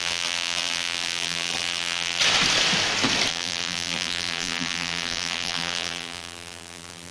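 Water pouring and gushing out in a steady rush for about seven seconds. It starts suddenly with a knock, has a few small knocks inside it, and fades away near the end.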